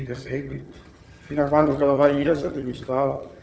Valdidentro SO, Italia - stable stable
Bormio, Province of Sondrio, Italy, 19 August